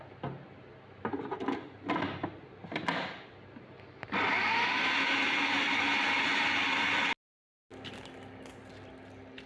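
Sharp plastic knocks and clicks as the food processor bowl and lid are handled, then the electric food processor runs loud and steady for about three seconds, blending boiled chicken and egg into a filling. After an abrupt cut, a quieter steady low hum with a few faint clicks.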